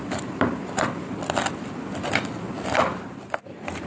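Large steel kitchen knife chopping hulled sunflower seeds on a wooden cutting board: sharp knocks of the blade striking the board at uneven intervals.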